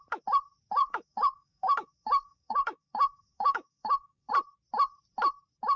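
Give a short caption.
Rail calls from a bird-lure recording made for watercock and white-breasted waterhen.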